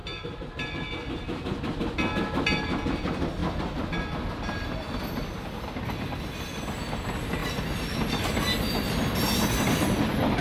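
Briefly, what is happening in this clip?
Steam whistle of the 4-4-0 locomotive York #17 blowing three long blasts.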